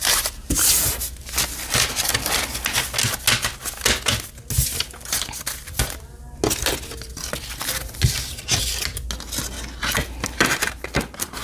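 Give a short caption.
Paper banknotes rustling and crinkling as a stack of cash is squared up and slid into a paper envelope, with irregular crisp rustles and light taps throughout.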